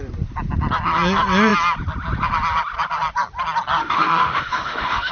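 A flock of domestic geese honking and cackling, many calls overlapping without a break, loudest about a second in.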